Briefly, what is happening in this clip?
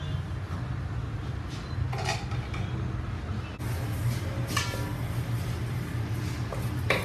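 Kitchen clatter: a utensil drawer opening and metal pots and utensils clinking, with several sharp knocks spread through, over a steady low hum.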